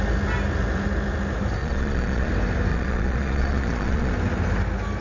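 Escorts F-17 crane's diesel engine running steadily with a low, even hum.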